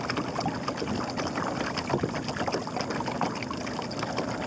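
Water splashing and trickling against the hull of a small fibreglass dory as it moves slowly through the water: many small, irregular splashes over a steady wash.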